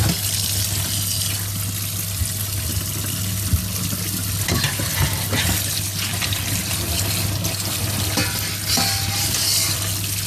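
Tap water running onto boiled chicken pieces in a wire-mesh strainer over a stainless steel sink: a steady splashing hiss, with a few sharp knocks of the strainer, the loudest about four and a half seconds in.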